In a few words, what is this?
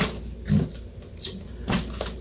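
packaging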